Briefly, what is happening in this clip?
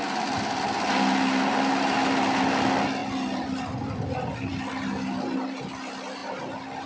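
Chaff cutter (kutti machine) chopping bamboo sticks fed into it as a power test: a steady machine hum under dense crunching and cracking of the cut bamboo.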